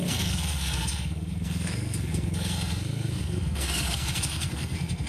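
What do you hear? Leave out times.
Side-by-side UTV engines working off-road.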